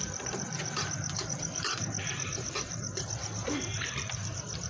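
Crickets chirping in a steady, fast, high-pitched pulse, with a single sharp click about two seconds in.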